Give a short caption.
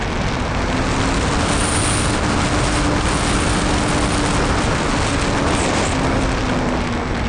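RC Corsair warbird's motor and propeller heard from a camera on board.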